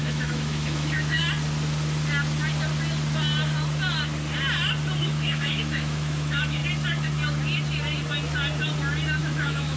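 Ride boat's motor running with a steady low hum as it cruises along a river past a waterfall, with water rushing and short, rapidly repeated bird-like chirps over the top.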